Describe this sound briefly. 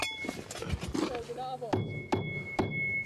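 Hammer striking metal.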